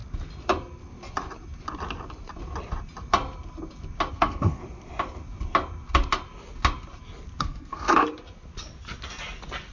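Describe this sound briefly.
Hand screwdriver working screws on the sheet-metal chassis of a Fahrenheat wall heater: a run of irregular light metallic clicks, taps and scrapes.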